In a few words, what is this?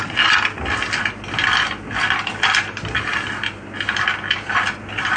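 nuts in pan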